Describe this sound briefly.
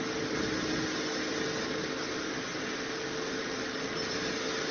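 Okuma MILLAC 800VH 5-axis CNC machining center running.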